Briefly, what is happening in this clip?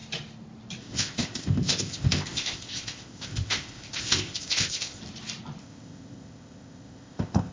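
A puppy playing with a person on the floor: a run of short scuffling and rustling noises with a couple of low thumps, a pause.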